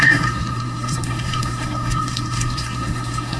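A wooden spoon stirring a thin flour-and-water mixture in a stainless steel saucepan, with liquid sloshing and the spoon scraping the pan, worked hard to keep lumps from forming. A sharp knock of the spoon against the pan comes just after the start, and a smaller one near the end, over a steady low hum.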